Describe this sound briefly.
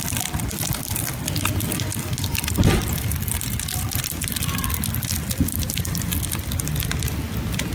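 Wood fire of logs and birch bark crackling in a steel fire bowl: an irregular run of small sharp pops and snaps over a faint, steady low noise.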